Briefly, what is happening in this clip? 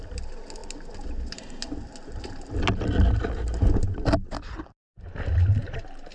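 Underwater sound from a spearfisher's camera.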